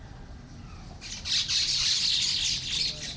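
Birds squawking and chirping in a dense, high-pitched burst that starts about half a second in, lasts about two seconds and fades out.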